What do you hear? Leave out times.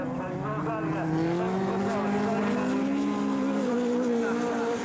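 Several single-seater autograss racing cars' engines running hard on a dirt track, their pitches overlapping and rising and falling as the drivers rev through the gears.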